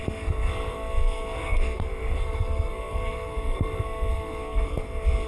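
Low rumble of movement and wind on a body-worn camera's microphone, with a few scattered sharp clicks and taps, the loudest about one and a half seconds in.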